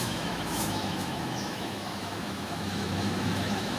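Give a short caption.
A low, steady engine hum with a few faint high chirps over it.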